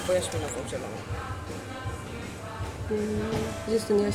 Zakopane, Krupówki, Dworzec Tatrzański, odgłosy Baru
Zakopane, Poland, 20 July 2011, 13:24